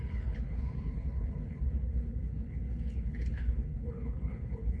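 Steady low rumble of room noise, with a few faint rustles about three seconds in.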